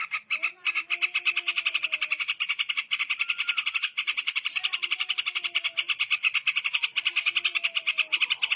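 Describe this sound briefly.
Caged yellow-vented bulbul (trucukan) singing over a dense, fast rattling pulse that runs throughout.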